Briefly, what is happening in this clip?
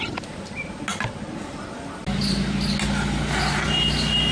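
A metal spoon stirring sugar and water in a metal karahi as it heats for sugar syrup.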